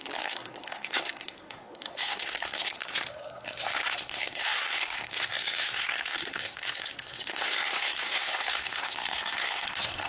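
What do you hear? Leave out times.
Thin clear plastic packaging bag crinkling and rustling as it is handled and pulled open by hand, almost without let-up.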